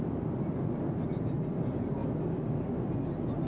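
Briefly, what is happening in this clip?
Steady jet airliner cabin noise in flight: an even engine and air hum with indistinct chatter of people in the cabin.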